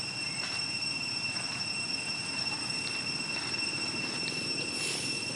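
Steady outdoor background noise, a low rumble with a constant high-pitched whine over it, and a brief hiss near the end.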